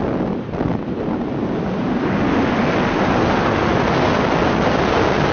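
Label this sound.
wind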